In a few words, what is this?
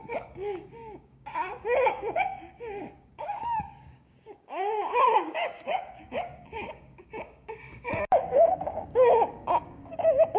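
baby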